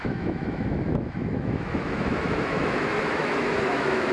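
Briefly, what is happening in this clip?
Alstom NS-16 rubber-tyred metro train running with a rushing rumble, its traction-motor whine falling in pitch as it slows.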